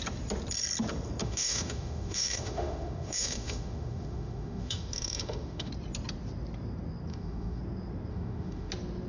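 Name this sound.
ratchet wrench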